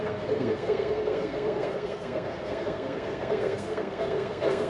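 A steady machine hum holding two constant tones, with a couple of light clicks about three and a half and four and a half seconds in.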